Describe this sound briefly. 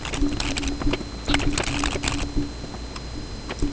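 Typing on a computer keyboard: irregular clusters of keystrokes with short pauses between them.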